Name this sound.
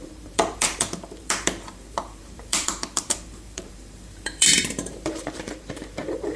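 eggs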